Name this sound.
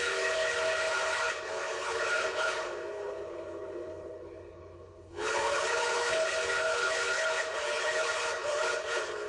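steam whistle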